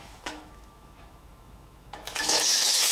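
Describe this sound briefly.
Tape measure in use on oak boards.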